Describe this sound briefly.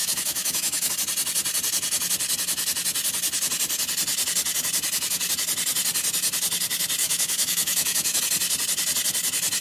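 Steam launch pumping: a steam-driven pump aboard a small steam boat working steadily, giving an even, hissing, rasping run with no pauses.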